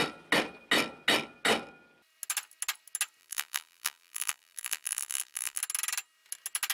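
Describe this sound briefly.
Metal hammer tapping the outer race of a ball bearing to seat it in the pump housing.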